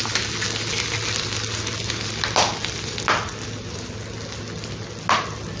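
Lamb, onions and bean sprouts sizzling steadily on a hot plate, with three sharp clicks a little after halfway and near the end.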